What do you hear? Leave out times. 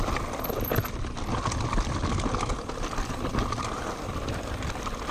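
Mountain bike riding fast down a rough dirt and gravel trail: continuous tyre and rattling noise, with frequent knocks as the bike goes over stones.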